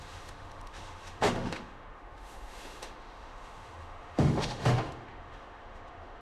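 Plastic wheelie bin's lid banging: one bang about one and a half seconds in, then two more half a second apart past the middle.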